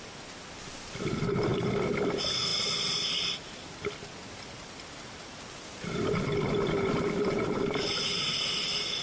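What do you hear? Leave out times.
Scuba diver breathing through a regulator, heard close up underwater.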